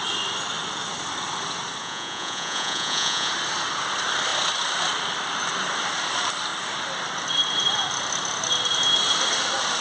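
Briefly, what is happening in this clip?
Steady city road traffic noise: passing vehicles making a continuous hum.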